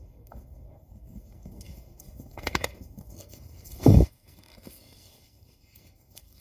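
Dogs scuffling in snow over a frisbee, with a quick flurry of three or four sharp clicks near the three-second mark. About four seconds in comes one loud, dull thump as a dog bumps into the camera.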